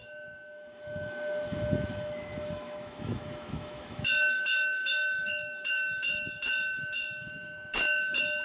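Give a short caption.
Metal temple bell rung in a fast, steady, even stream of strokes during the puja.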